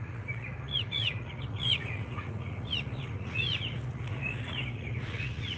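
Young chickens chirping in many short, high, hooked notes, scattered irregularly, over a steady low hum.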